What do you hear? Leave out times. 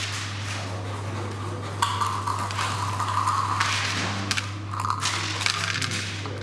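Backgammon checkers clacking and sliding on a wooden board, with dice thrown onto the board: a long run of short sharp clicks and knocks. A steady low electrical hum runs underneath.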